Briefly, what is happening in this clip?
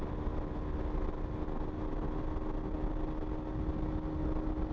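Motorcycle engine running at a steady cruise, its tone drifting slowly in pitch, over a constant low rumble.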